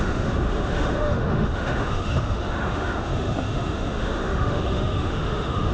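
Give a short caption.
Sur Ron Light Bee X electric dirt bike ridden wide open over a rough dirt track: a steady rush of wind over the camera microphone and tyre rumble, with a faint steady motor whine above it.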